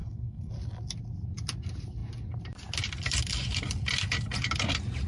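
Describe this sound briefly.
Scattered metallic clinks and rattles of jack and tools over a steady low hum.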